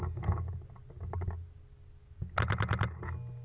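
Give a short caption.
Paintball marker firing in rapid bursts: about five short strings of quick shots, with scuffling and rustling between them.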